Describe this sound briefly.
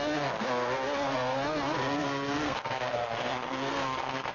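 Dirt bike engine heard close up from a camera on the bike, revving up and falling back again and again as the rider works the throttle around the track.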